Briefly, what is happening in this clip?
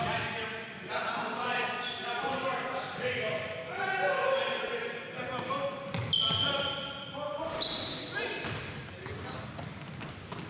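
Basketball dribbling and bouncing on a hardwood gym floor, with players shouting and calling out on court, echoing in a large gym.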